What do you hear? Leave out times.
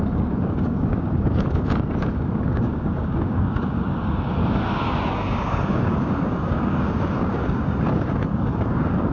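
Steady wind rush on the microphone and road rumble from a faired bike rolling along a road. A few times a hiss swells and fades as vehicles pass.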